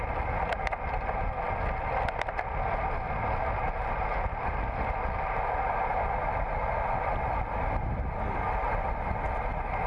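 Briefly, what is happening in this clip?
Steady loud rush of wind and tyre noise from a bicycle rolling along asphalt, picked up by a handlebar-mounted GoPro Hero 3, with scattered brief clicks and knocks.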